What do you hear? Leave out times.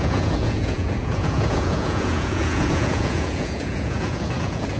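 Freight train of tank cars and covered hoppers rolling past close by: a steady rumble of steel wheels on rail.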